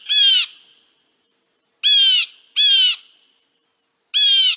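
Blue jay calling: three pairs of short calls, each call sliding down in pitch, the pairs about two seconds apart.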